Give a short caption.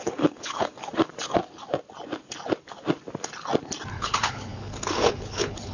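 Close-miked crunching and chewing of white ice, dense crisp bites one after another.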